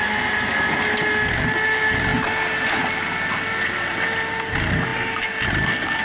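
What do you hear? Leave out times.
Off-road Jeep's engine running under load as it crawls through deep mud, with about five heavy knocks and crunches as the tyres and chassis drop into and climb over ruts.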